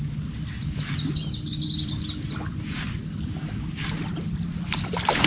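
Small birds chirping: a quick high warbling trill, then two short high descending chirps, over a low steady hum. A louder rush of noise begins right at the end.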